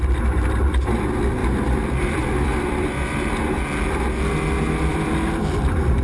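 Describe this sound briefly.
Onboard sound of an XY 1100R 4x4 buggy's engine running hard under load, its pitch rising and falling again and again as the driver works the throttle along a rough dirt trail, with frequent knocks and a heavy low rumble.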